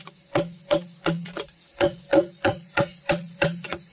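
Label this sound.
machete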